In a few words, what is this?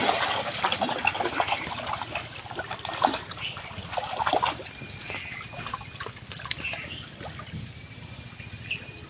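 water splashing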